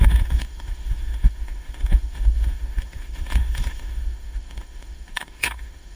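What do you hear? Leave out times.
Mountain bike riding fast down a bumpy dirt trail: wind buffets the microphone with a steady low rumble, and the bike rattles and knocks over the bumps.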